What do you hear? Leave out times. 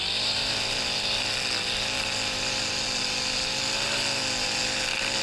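Small gasoline engine of lawn equipment running steadily at high throttle, its pitch wavering slightly as it works through the grass.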